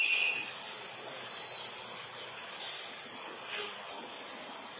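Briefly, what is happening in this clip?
A steady, high-pitched chorus of insects that drones on without a break, with a few faint short chirps scattered through it.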